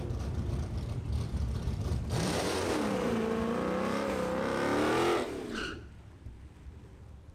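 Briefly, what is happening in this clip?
Two V8 muscle cars, a Dodge Challenger and a Chrysler 300 SRT8 with its Hemi V8, idling at the drag-strip start line.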